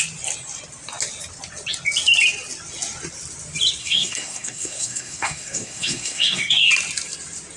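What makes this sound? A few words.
bird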